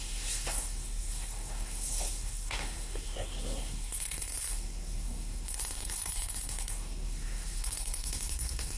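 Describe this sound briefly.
Ratchet of a piston ring compressor being tightened around a piston, squeezing the rings so the piston can be pushed into the cylinder block.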